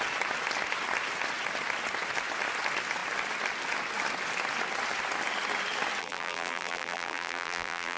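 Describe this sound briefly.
A large crowd applauding steadily, with dense clapping and scattered shouts and cheers mixed in.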